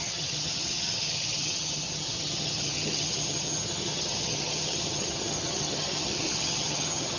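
Gravity-feed compressed-air paint spray gun held on the trigger, giving one long, steady hiss of air and atomised paint as a coat is sprayed onto a repaired panel.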